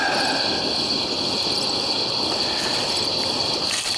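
Crickets chirping in a steady high-pitched night chorus. A short noisy rustle at the very start fades within about a second, and a few faint clicks come near the end.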